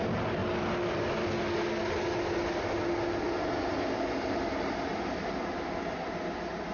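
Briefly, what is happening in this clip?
Electric trains running on a curved double-track line.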